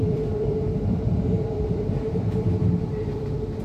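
Metro train running at speed, heard from inside the passenger car: a steady low rumble with a steady hum over it.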